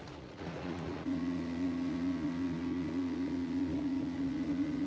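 Pontoon boat's outboard motor running at a steady cruising speed: a constant, unwavering drone that comes in abruptly about a second in.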